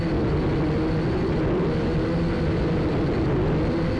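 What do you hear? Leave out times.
Syma quadcopter's small electric motors and propellers whirring loudly, close to the onboard camera's microphone, with a high whine over the hum. The buzzing pitch wavers up and down as the drone speeds up and slows in flight.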